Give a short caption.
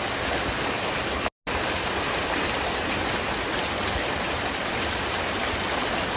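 Water rushing steadily through a concrete canal gate, a constant even rush with no change in strength.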